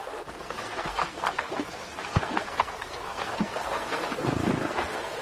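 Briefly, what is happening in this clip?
European bison wading through a shallow river, their hooves splashing in the water.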